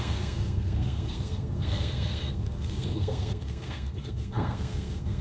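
Steady low engine-like rumble heard inside a truck cab, with clothing rustling as thermal long underwear is pulled on over the legs.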